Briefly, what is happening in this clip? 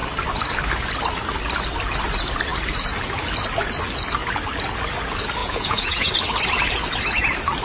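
Tropical forest ambience.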